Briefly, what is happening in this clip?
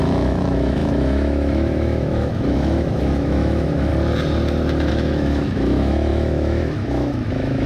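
Can-Am 400 XT ATV's single-cylinder engine running under throttle.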